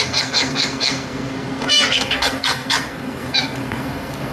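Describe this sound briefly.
Indian ringneck parakeet calls: a quick run of short, high, falling chirps.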